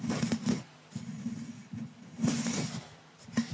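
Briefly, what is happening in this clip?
Thin paintbrush stroked across a microphone's mesh grille: about a dozen short, scratchy swishes at an uneven pace, some louder than others.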